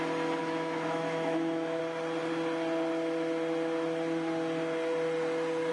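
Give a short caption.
Stick blender motor running steadily while blending thick hot-process soap batter in a stainless steel pot. This is the agitation that drives saponification.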